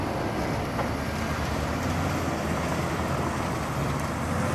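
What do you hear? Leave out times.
Komatsu crawler bulldozer's diesel engine running under load as it pushes dirt, its revs rising and falling, with a few short sharp knocks.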